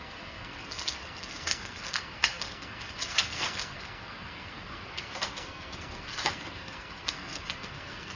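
Foil wrapper of a trading-card pack crinkling and tearing open by hand: a run of irregular crisp crackles, thinning out near the end as the cards come out.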